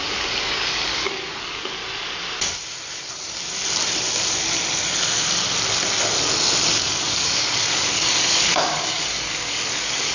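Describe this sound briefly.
Raw chicken pieces and tomato frying in oil in a pan, sizzling while a metal slotted spoon stirs them, with a few short knocks of the spoon against the pan.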